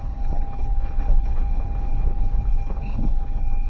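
Low steady road rumble inside a car moving slowly, with a thin steady tone running over it.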